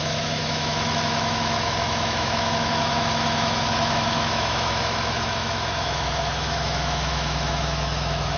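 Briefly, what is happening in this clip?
A 2013 Mercedes-Benz SL550's engine idling steadily.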